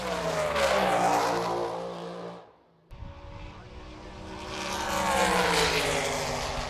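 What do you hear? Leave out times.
Drag racing cars passing, two in turn.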